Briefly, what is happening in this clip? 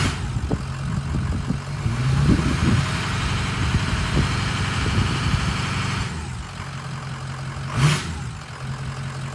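A 6.0 Powerstroke V8 turbo-diesel, swapped into a 1986 Ford bullnose truck, running as the truck is driven around the yard. A steady low hum holds throughout.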